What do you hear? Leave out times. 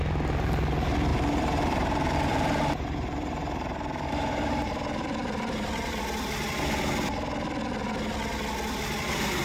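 Light single-engine helicopter flying low overhead: steady rotor-blade chop with a turbine whine.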